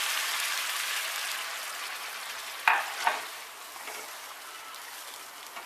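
Water poured into a hot wok of frying rice and vegetables, sizzling and fading away while a wooden spatula stirs the mixture, with a sharp knock of the spatula on the pan about three seconds in.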